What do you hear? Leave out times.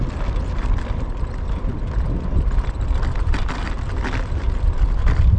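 Wind rushing and buffeting over the microphone of a bicycle ridden into a headwind, mixed with tyre and road noise.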